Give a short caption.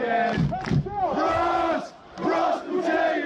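A football supporters' end chanting loudly in unison, close to the microphone, with sharp beats in time with the chant.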